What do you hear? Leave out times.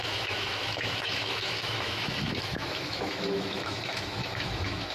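Masala-coated prawns deep-frying in hot oil: a steady sizzle with scattered crackles and pops, and a few light clicks as a perforated steel skimmer lifts them out.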